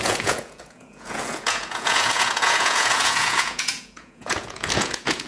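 Paper candy pouch crinkling, then a stream of small hard-shelled candies pouring into a metal tin as a dense rattle lasting about two seconds, followed by a few scattered clicks.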